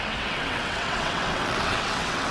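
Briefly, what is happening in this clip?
Diesel locomotives of a work train running in the distance as it approaches: a steady, even drone.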